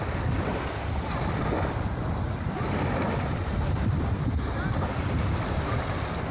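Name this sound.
ocean waves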